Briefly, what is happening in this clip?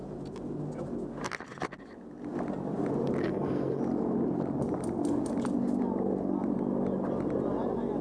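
Airsoft guns firing sharp single cracks.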